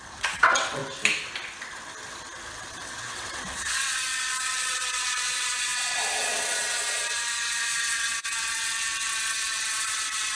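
A road bike's rear freehub ticking as the rear wheel freewheels in a work stand: a rapid, steady buzz of pawl clicks that starts about three and a half seconds in, after a couple of knocks as the wheel is spun up.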